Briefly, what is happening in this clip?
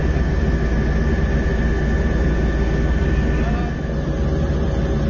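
Steady aircraft engine noise heard from on board: a deep even rumble with a high whine over it.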